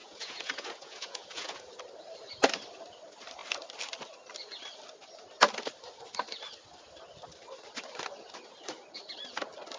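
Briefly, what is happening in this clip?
Sticks and logs of hard wood knocking and clattering as they are stacked and fitted into place, in irregular knocks with a few sharper, louder ones.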